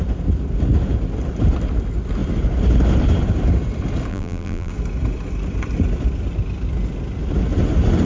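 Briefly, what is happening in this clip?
Wind buffeting a phone's microphone.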